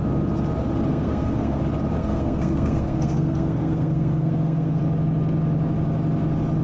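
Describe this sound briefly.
A Mitsubishi Fuso Aero Midi MK bus's 6M61 six-cylinder diesel engine running steadily as the bus drives, heard from inside the cabin.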